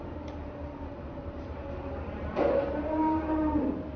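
A Limousin calf mooing once, a single loud call starting about two and a half seconds in and lasting a little over a second, over a steady low mechanical drone from the idling livestock truck.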